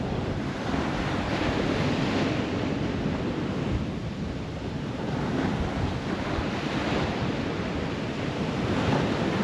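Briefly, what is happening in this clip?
Ocean waves breaking on a shore.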